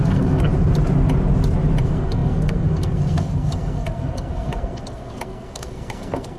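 Citroën C1 city car heard from inside the cabin: engine and road noise fading as the car slows into a right turn, with the turn-signal relay clicking at an even pace.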